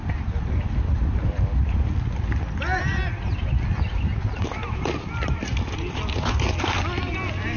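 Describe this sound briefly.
Youth baseball game ambience: scattered voices of players and spectators over a steady low rumble.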